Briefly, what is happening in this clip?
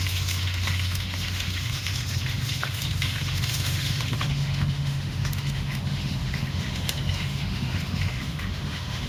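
Hot oil sizzling with many fine crackles as dough balls deep-fry in a wide pan over a wood fire, over a steady low rumble.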